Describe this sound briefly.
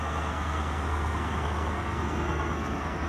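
High Speed Train (InterCity 125) departing: the carriages roll past.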